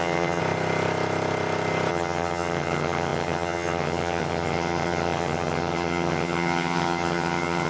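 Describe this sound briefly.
Briggs & Stratton model NP single-cylinder engine running steadily at a constant speed while driving a Farm Master 600 W generator.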